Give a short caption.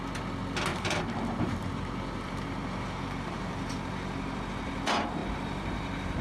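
An engine idling steadily, with about five sharp metallic knocks and clanks spread through.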